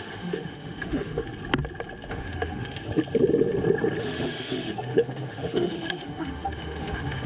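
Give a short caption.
Muffled underwater noise picked up through a waterproof camera housing.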